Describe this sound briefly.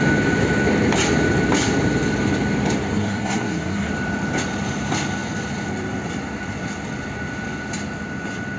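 A pair of coupled diesel locomotives, an M62 and an SM42, pulling away.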